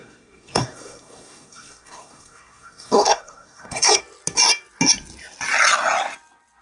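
A utensil knocking and scraping against a mixing bowl as mashed potatoes and cheese are stirred together: a sharp knock about a second in, then a run of short clacks and scrapes, and a longer scrape near the end.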